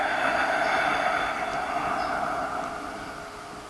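A long, slow exhale that starts just before and fades away over about three seconds.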